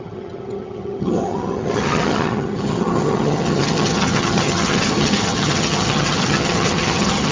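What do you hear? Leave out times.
CyberTec UltraTurn UT250 CNC lathe drilling steel with a 1.825-inch insert drill under flood coolant.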